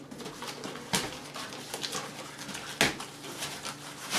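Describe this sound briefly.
Cardboard shipping box being handled and opened by hand.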